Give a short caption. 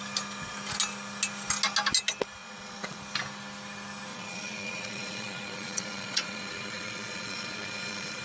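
Steady mechanical hum while a 7¼-inch gauge live-steam locomotive is fired for the first time.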